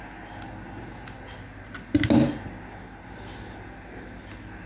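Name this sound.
drill housing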